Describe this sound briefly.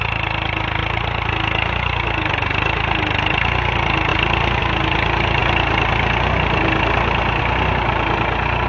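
Massey Ferguson 260 tractor's three-cylinder diesel engine running steadily under load, pulling a tined cultivator through the soil.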